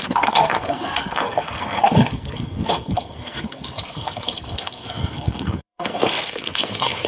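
Water trickling and sloshing off a wet cast net as it is hauled into a wooden canoe and gathered up, with scattered small knocks and one sharp knock about two seconds in. The sound drops out briefly about two-thirds of the way through.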